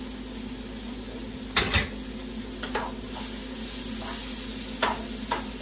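Vegetable stir fry sizzling in a frying pan as it is stirred, a utensil knocking twice against the pan about two seconds in and clicking lightly a few more times later, over a steady low hum.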